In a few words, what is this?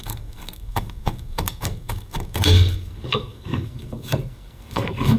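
drill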